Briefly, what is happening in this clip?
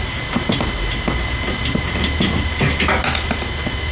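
Irregular clicks and small metal taps of a Phillips screwdriver working out the screws that hold a golf cart's seat back.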